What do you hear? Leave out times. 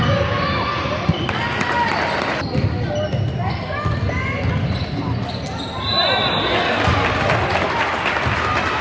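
Basketball game in a reverberant gym.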